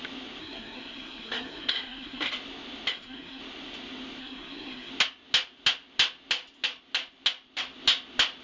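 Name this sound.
chipping hammer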